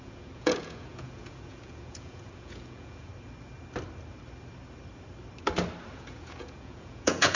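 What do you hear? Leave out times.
Steady hum of kitchen extraction or oven machinery, broken by sharp knocks and clatters of containers and utensils being handled.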